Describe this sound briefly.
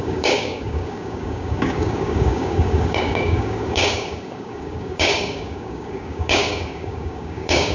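Whole husked coconut struck repeatedly with a heavy curved knife blade to crack the shell open.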